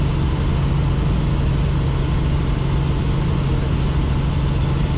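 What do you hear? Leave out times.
Helicopter in flight: a steady, loud drone of rotor and engine with a strong low hum and a faint high whine, unchanging throughout.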